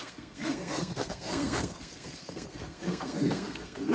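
The zipper of a Bagail fabric compression packing cube being unzipped by hand in several uneven rasping pulls.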